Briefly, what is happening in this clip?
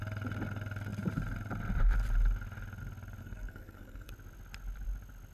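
Yamaha side-by-side UTV engine running as the vehicle pulls away, its hum fading steadily.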